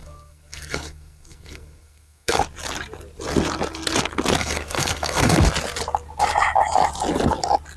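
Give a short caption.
Glossy gift-wrap paper and silver metallic foil being torn open and crumpled by hand: irregular crinkling and crackling.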